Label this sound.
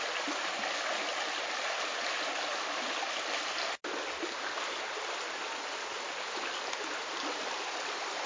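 river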